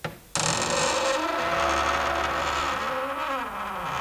cricket outside, exercising creaking with wooden doors inside